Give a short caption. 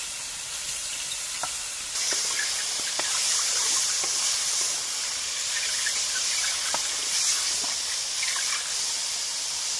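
Button mushrooms sizzling in hot oil in an aluminium frying pan, with small pops and the scrape of a wooden spoon stirring.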